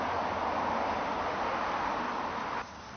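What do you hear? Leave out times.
Steady road-traffic noise that swells.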